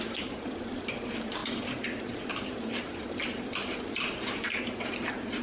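Close-miked chewing and lip smacking: irregular wet mouth clicks a few times a second, over a steady low hum.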